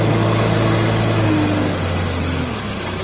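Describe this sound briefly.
CASE backhoe loader's diesel engine running.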